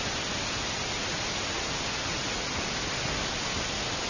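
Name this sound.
static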